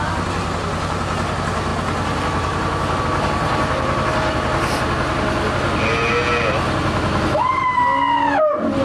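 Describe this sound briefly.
Cattle lowing in a dairy shed.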